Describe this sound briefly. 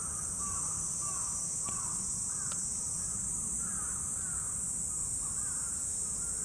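Crows cawing repeatedly in short calls throughout, over a steady high-pitched hiss.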